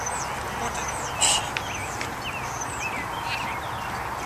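Songbirds chirping, with repeated short falling whistles, over steady outdoor background noise. There is one brief soft rustle or knock about one and a half seconds in.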